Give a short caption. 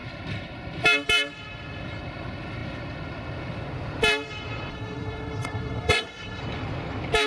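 060-DA (LDE2100) diesel-electric locomotive sounding its horn.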